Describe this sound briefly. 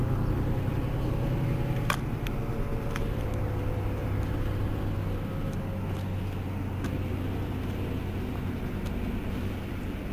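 Mercedes-Benz Citaro city bus under way: the diesel engine and drivetrain pull with a rising whine.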